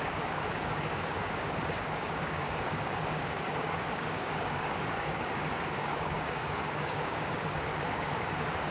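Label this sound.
creek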